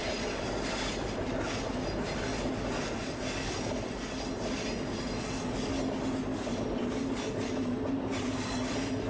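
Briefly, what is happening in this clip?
Class 60 diesel-electric locomotive, with its Mirrlees eight-cylinder engine, passing at steady speed.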